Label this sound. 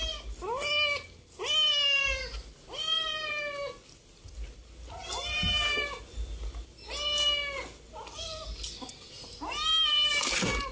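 cat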